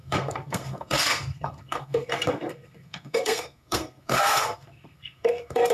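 Irregular clacks and knocks of a kitchen knife and hands scraping chopped tomato, chilli and onion off a plastic cutting board into a small plastic blender jar.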